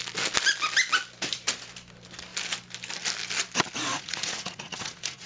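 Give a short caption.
Cellophane wrapper crinkling and crackling in irregular bursts as a dachshund mouths and tugs a wrapped plush lollipop toy.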